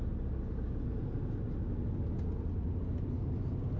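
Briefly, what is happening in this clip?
Boats' engines idling at the pier: a loud, steady low rumble.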